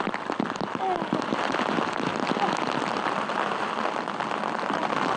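Light rain pattering: a dense, irregular ticking of drops over a steady hiss.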